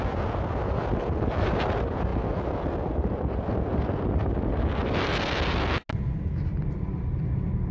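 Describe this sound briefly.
Car driving.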